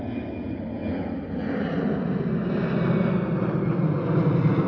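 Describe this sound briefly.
An airplane flying low overhead.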